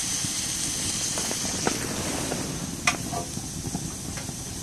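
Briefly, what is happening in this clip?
Hamburger patties sizzling on the hot griddle top of a rocket stove: a steady hiss with a few faint ticks.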